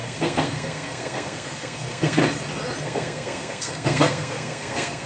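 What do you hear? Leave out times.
A passenger train running along the track, heard from on board. A steady low drone runs throughout.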